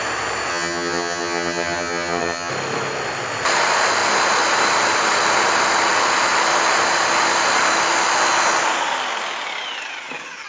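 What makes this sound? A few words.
jigsaw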